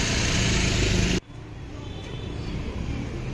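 Steady road traffic noise, with motorbike and car engines in the mix. It cuts off abruptly about one and a half seconds in, leaving a quieter outdoor background.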